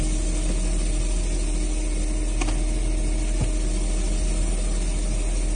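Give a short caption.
Fishing boat's engine running steadily.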